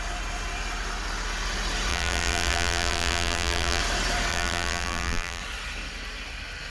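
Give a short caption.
Vehicle engine idling steadily.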